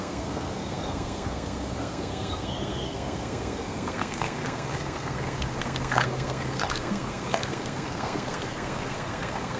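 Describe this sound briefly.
Canada geese honking.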